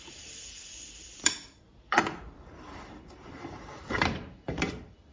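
Stainless-steel pressure cooker being opened once its pressure has dropped: the last of a steam hiss fades out, then come a few faint clicks and scrapes as the lid is twisted loose, with a sharp click about a second in.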